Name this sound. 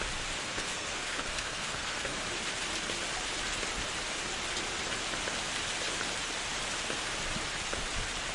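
rain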